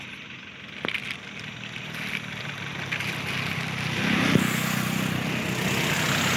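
A motor vehicle's engine, growing steadily louder as it draws near. A couple of sharp clicks come a little over half a second in.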